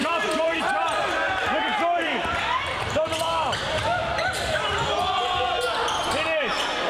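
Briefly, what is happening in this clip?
Basketball game in a gym: a ball bouncing on the hardwood court among players' and spectators' voices.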